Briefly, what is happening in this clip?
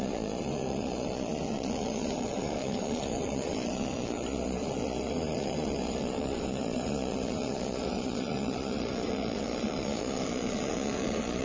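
Handheld gas torch burning with a steady, continuous hiss as its flame sears the skin of sea bream fillets.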